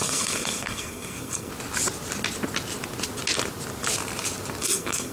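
A sheet of paper rustling and crinkling in scattered short crackles as it is folded and creased by hand.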